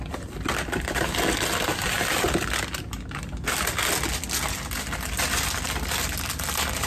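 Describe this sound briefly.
A cardboard cake-mix box and its plastic inner bag crinkling and rustling as they are torn open and the mix is poured into a bowl, with scattered sharp clicks.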